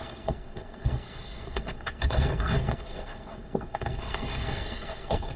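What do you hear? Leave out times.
Hands handling a 3D-printed plastic excavator bucket on a wooden bench: faint rubbing and scraping of plastic, with scattered light clicks and knocks as parts are set down and pressed together.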